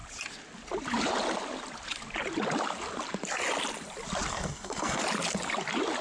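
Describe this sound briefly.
Kayak paddle strokes.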